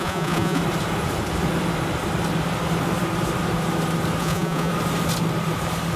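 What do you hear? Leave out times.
John Deere combine harvester running steadily while harvesting lentils: a low, even engine hum with a faint steady whine above it and a few light clicks.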